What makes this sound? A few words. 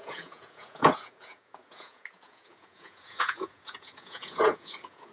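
packaging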